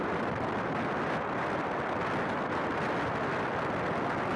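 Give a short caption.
Steady wind rush and road noise on the microphone of a moving Suzuki Smash 115 motorcycle, even and unbroken throughout.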